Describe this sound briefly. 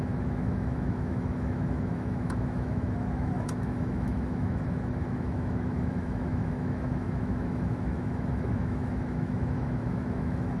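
Steady cabin noise inside an Airbus A380 while it taxis: a low rumble from its Rolls-Royce Trent 900 engines at taxi power, with one constant hum and a few faint clicks.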